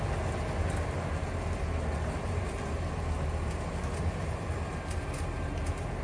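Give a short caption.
Scania bus heard from inside the passenger saloon while under way: a steady low engine and road rumble with occasional light rattles.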